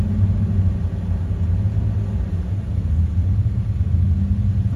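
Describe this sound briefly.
Pickup truck engines rumbling low and revving as the trucks push through a shallow creek on sand.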